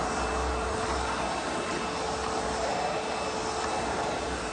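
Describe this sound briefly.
ProTeam Super Coach backpack vacuum running steadily, its floor tool drawn across low-pile carpet: a continuous rush of suction air with a steady motor whine under it.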